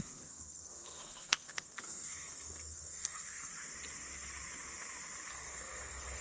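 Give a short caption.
Steady high insect drone of the forest, with a few short sharp clicks scattered through it.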